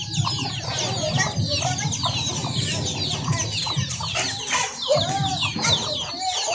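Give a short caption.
A flock of domestic hens and chicks feeding together: hens clucking while many chicks keep up a dense stream of high, short, falling peeps.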